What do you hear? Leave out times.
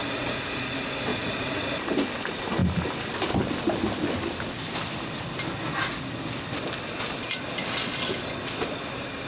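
Food sizzling in a hot pan as it is stir-fried, with a few sharp knocks of a utensil against the pan.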